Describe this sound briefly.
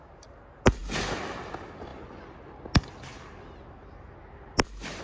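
Firework cake firing.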